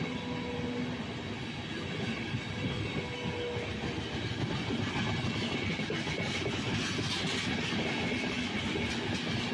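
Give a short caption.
Intercity passenger train rolling past at close range, its coaches' wheels rumbling and clattering over the rail joints.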